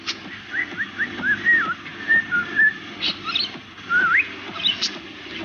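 Budgerigar whistling and chirping: a run of short whistled notes sliding up and down, broken by a few sharp chirps.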